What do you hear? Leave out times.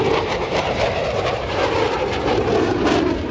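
A USAF Thunderbirds F-16 jet passing overhead: a loud rushing jet roar that sinks slightly in pitch.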